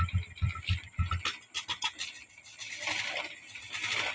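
Honda XRM 125's single-cylinder four-stroke engine idling with a low, even pulse, which cuts off about one and a half seconds in. A few light clicks and some faint rattling follow.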